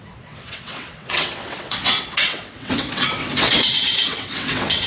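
Hand-cranked chain-and-sprocket cable lift on a homemade band saw mill being turned: metal clanking and scraping, starting about a second in as irregular knocks and becoming a louder, near-continuous grind with a high edge from about two and a half seconds in. The lift still moves a little sticky.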